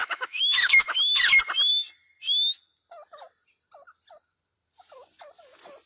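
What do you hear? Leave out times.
A pair of grey francolins calling in duet: a few rising notes.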